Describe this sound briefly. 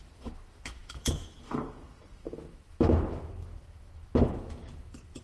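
Steel hydraulic cylinder part being worked by hand on a workbench as the old seals are pried out.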